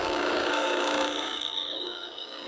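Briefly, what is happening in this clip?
Bench grinder wheel grinding the bevel of a steel roughing gouge to resharpen its edge.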